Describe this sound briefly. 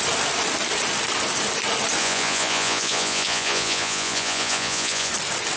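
Steady rain falling: a constant even hiss with many single drops ticking sharply through it, and no thunder.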